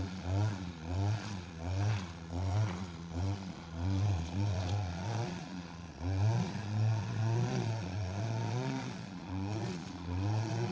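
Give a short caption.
Petrol brushcutter engine revving up and falling back over and over while cutting weeds and grass.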